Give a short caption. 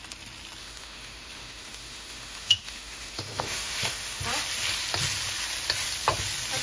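Shrimp and ashitaba greens sizzling in a steel wok as a wooden spatula stirs and scrapes them, with a few sharp clacks of the spatula against the wok.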